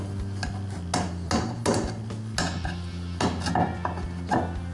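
A hammer tapping a screwdriver against the cast-aluminium timing cover of a 2.2L engine at its front crankshaft seal bore: about ten sharp taps at uneven intervals, some with a short ring.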